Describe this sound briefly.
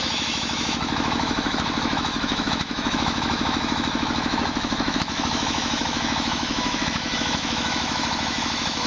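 Stationary diesel engine running steadily, belt-driving a large circular saw that rips a waru wood plank.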